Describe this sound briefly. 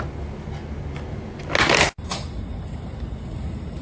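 Clear plastic packaging of dried ostrich tendon dog chews crinkling and rustling as it is handled, in several separate rustles.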